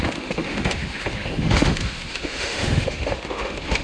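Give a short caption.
Mountain bike descending a dirt forest trail: tyres rolling over dirt, roots and dry leaves, with the drivetrain and frame clattering over bumps and wind buffeting the camera microphone.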